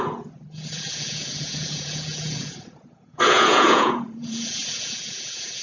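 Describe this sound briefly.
A man inflating a large latex weather balloon by mouth.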